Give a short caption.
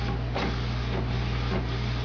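Inkjet printers printing, the print-head carriage shuttling and the paper feeding in a steady rhythm of mechanical clicks over a running hum.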